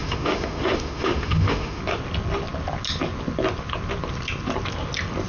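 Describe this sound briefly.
A person chewing food close to the microphone: soft wet mouth smacks and small clicks.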